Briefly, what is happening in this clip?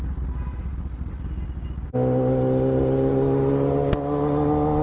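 Kawasaki ZX-10R inline-four engine under way. After a low rumble.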